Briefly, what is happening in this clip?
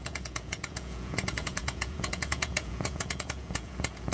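Excavator-mounted driving rig hammering a steel rod into rocky ground, a rapid steady percussive hammering over the excavator's engine.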